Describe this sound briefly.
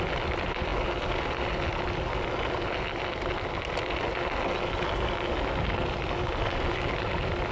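Mountain bike rolling along a trail, heard from a handlebar-mounted camera: a steady rush of wind on the microphone and tyre noise, with occasional sharp ticks from bumps.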